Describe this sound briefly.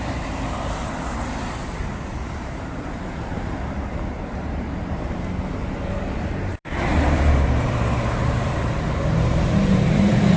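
Road traffic on a wet street: cars driving by.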